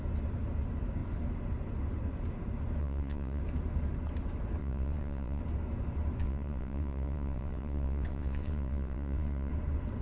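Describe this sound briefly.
Steady low hum of an idling car, with a few faint clicks.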